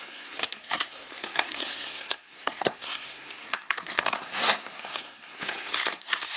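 A cardboard trading-card box being handled and opened by hand, with its wrapped card packs pulled out: irregular crackling, rustling and small clicks of cardboard and wrappers.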